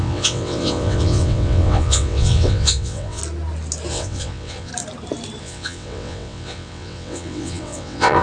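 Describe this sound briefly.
Fingers squishing and kneading wet rice and curry on a metal plate, with small sticky squelches and clicks, mixed with soft chewing.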